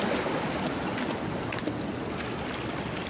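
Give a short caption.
Small waves washing among the boulders of a rock breakwater, with wind on the microphone.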